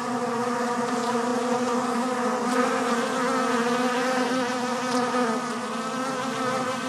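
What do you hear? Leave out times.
A bee buzzing in one continuous drone that wavers slightly in pitch.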